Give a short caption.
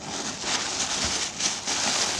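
A hand rummaging through crumpled paper packing in a cardboard box: continuous crinkling and rustling with many small crackles.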